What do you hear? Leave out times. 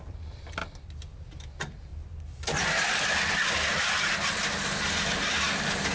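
Electric target carrier on an indoor range's overhead rail.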